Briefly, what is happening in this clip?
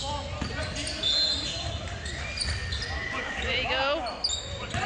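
Basketball bouncing on a hardwood gym floor during play, many sharp knocks echoing in the large hall, under voices of players and onlookers calling out.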